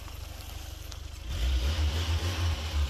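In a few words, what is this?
car engine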